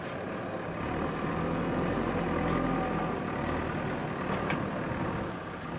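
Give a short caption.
JCB 3DX backhoe loader's four-cylinder diesel engine running under working load.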